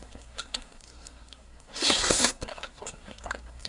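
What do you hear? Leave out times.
Close-miked eating: steady chewing with many small wet mouth clicks as cream-sauced linguine is eaten.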